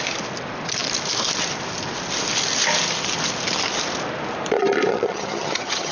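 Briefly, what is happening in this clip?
Cucumber vines and leaves rustling and crackling as cucumbers are picked by hand, with cucumbers dropped into an aluminium bowl.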